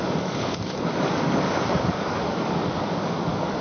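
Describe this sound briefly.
Heavy typhoon surf breaking over rocks and a concrete breakwater: a continuous rush of churning water that swells and eases as the waves break, with wind buffeting the microphone.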